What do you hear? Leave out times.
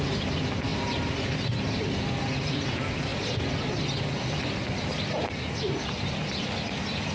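Steady outdoor background noise with birds chirping now and then, and a few short sharp clicks.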